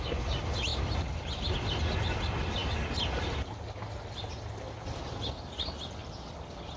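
Small birds chirping faintly in short repeated calls over a low outdoor background rumble; the sound drops quieter about three and a half seconds in, with only a few chirps after.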